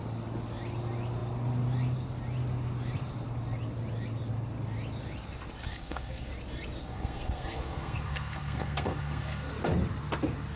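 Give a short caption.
Insects chirping steadily outdoors.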